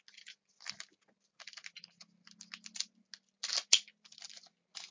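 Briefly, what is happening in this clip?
Foil wrapper of a Panini Crown Royale trading-card pack being torn open and crinkled by hand, in irregular crackling rips and rustles.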